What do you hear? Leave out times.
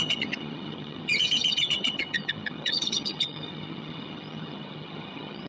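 Bald eagle calling: three runs of rapid, high, piping chitter notes, the first two long and loud and the last shorter, over faint background noise.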